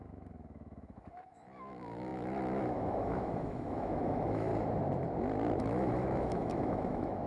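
Off-road motorcycle engine revving up and down while riding a dirt track, with scattered rattles and knocks. The sound drops away briefly about a second in, then comes back louder.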